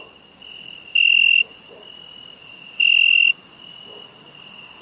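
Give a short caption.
Crickets chirping.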